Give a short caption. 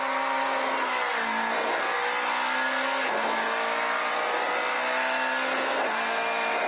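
Race car engine heard from inside the cabin, its revs rising and falling again and again as it is driven hard, with a steady high whine above it.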